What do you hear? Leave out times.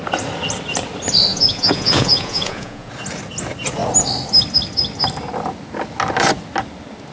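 Light scrapes and taps of a putty knife spreading a thin coat of Bondo body filler.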